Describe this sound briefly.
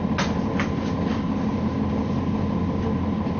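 Cabin sound of a NABI 40-SFW transit bus with a Cummins ISL9 straight-six diesel and ZF Ecolife automatic transmission.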